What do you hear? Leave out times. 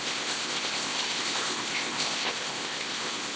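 Hailstorm: hail and heavy rain falling on a garden, a dense steady hiss with many small ticks of hailstones striking leaves, grass and paving.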